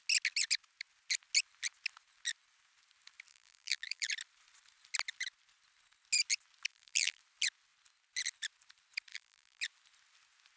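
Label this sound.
insects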